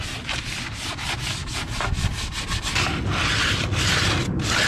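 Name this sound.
brush scrubbing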